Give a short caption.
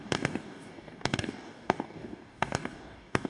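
Fireworks display.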